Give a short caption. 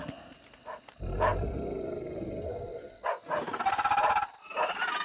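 A dog barking repeatedly over a steady high-pitched whine.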